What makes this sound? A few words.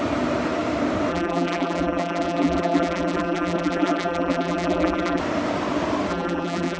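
blower fan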